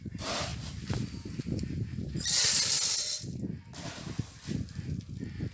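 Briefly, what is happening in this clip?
Dry homemade chicken feed poured from a plastic tub into a galvanized metal tube feeder, a hissing rattle of grain pouring onto metal.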